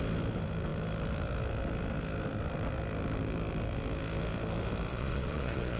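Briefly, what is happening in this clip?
Racing kart's single-cylinder four-stroke clone engine running at high, nearly constant revs under racing throttle, recorded onboard. The pitch wavers only slightly through the turns.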